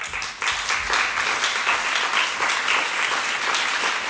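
Lecture audience applauding. The clapping swells within the first second and then stays steady.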